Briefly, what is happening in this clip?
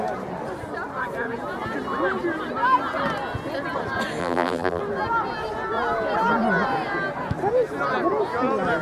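Spectators' overlapping conversation: several voices talking at once, no single one clear.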